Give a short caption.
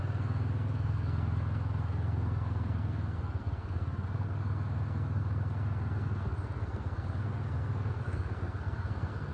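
MCI coach's diesel engine running as the bus moves slowly along the drive, growing gradually louder.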